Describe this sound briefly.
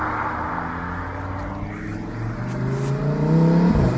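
Sports cars accelerating hard away one after another. In three loud pulls the engine pitch climbs and drops sharply at each upshift. The last loud pull comes from a Lamborghini Huracán Performante Spyder's V10.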